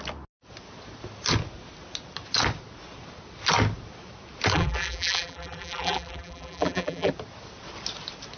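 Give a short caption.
Clear jelly slime being squeezed and kneaded by hand, with a dense run of small wet clicks and crackles as air pockets in the slime pop.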